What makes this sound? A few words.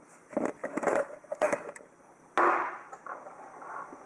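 handling knocks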